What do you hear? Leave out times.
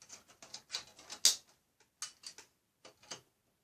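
Drive carriers being slid and clicked into the metal drive bays of an HP ProLiant Gen8 MicroServer: a scattered run of sharp clicks and clacks of plastic on metal, with short pauses between.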